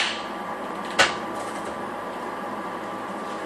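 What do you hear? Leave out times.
Silverliner V electric railcar's passenger doors closing.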